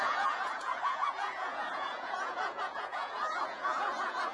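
Several voices laughing together in a steady, continuous stream of chuckles and snickers, like a comedy laugh track.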